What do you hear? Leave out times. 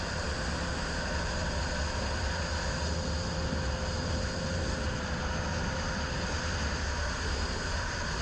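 A racing riverboat's outboard motor running steadily at speed, a loud continuous drone heard from aboard the boat.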